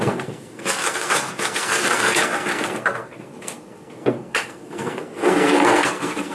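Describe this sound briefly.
Dishwasher salt being poured from a bottle through a plastic funnel into an IFB dishwasher's salt reservoir: irregular stretches of pouring and handling noise with short pauses between.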